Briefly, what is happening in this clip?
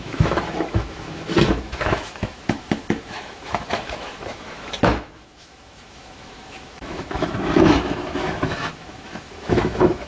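Handling of a plastic model kit.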